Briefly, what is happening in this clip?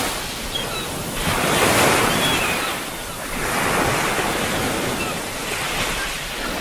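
Ocean surf breaking on a shore.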